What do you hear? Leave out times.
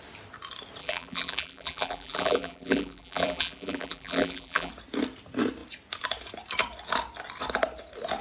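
Hard clear ice being bitten and chewed.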